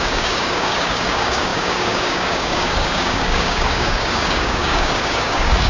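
Steady rain falling, an even hiss. A low rumble swells in underneath near the end.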